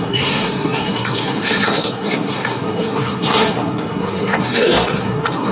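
Wire whisk beating a thick besan-and-egg batter in a stainless steel bowl: irregular scraping and clinking of the wires against the metal, with a louder clink about four and a half seconds in.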